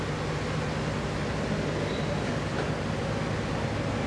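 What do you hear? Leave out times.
Steady room noise: an even hiss over a constant low hum, with no clear events.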